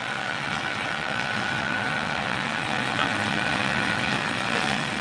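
MÁV V43-family (class 431) electric locomotive rolling slowly past, a loud steady rumble of its running gear and equipment with a thin, steady high whine over it.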